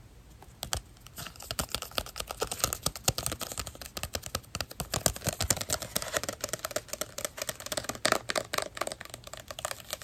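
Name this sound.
fingernail tapping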